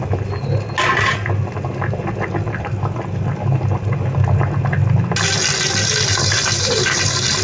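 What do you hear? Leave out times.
Water with greens and fish boiling in a metal pot, bubbling and hissing.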